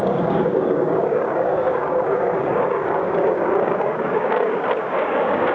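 Steady, loud engine drone with no change in pitch.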